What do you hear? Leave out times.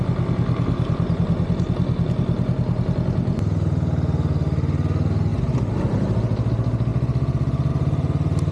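Honda Rebel 500's parallel-twin engine running as the motorcycle is ridden, heard from on the bike, its pitch dropping and rising several times with the throttle.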